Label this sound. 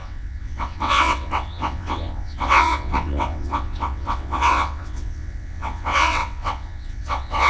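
chicken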